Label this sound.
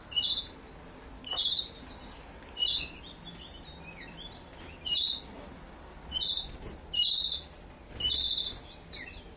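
canary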